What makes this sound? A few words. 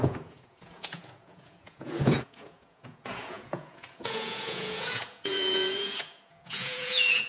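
cordless drill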